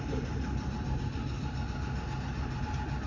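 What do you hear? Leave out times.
Steady low machine drone with a faint steady whine above it.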